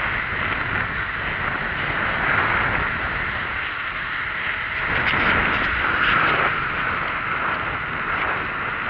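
Steady rushing wind noise on the microphone of a camera mounted on a moving bicycle, with a few brief rattles near the middle.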